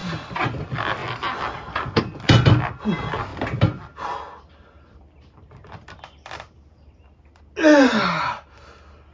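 A man breathing hard and groaning with strain while curling a dumbbell to failure. There is a loud thunk of the dumbbell about two and a half seconds in, and one sharp groan that falls in pitch near the end.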